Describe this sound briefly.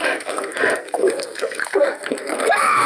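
A woman's voice talking over water splashing and sloshing in a glass baking dish as gloved hands stir live loaches being purged in coarse salt.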